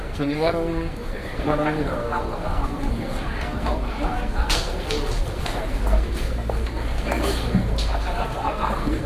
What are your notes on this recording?
Walking in the temple, Traffic sound, sound of birds